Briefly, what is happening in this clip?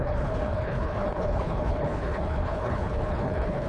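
A vehicle running steadily at an even speed: a constant low rumble with a steady hum over it.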